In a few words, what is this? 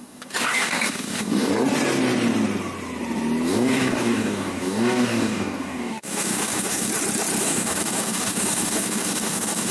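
car engine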